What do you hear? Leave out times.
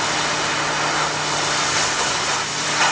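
Fiber laser cutting machine cutting 3 mm stainless steel sheet: a steady loud hiss from the cutting head and the spark stream.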